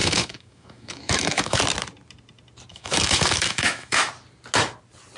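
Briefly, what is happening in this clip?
Plastic DVD cases being handled: a run of clicks, knocks and clattering as cases are picked up, knocked together and slid around, with short gaps between bursts.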